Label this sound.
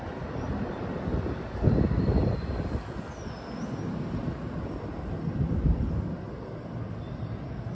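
train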